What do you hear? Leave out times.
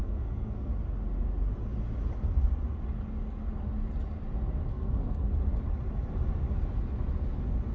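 Steady low rumble of road and engine noise from inside a car cruising on an expressway at about 80 km/h.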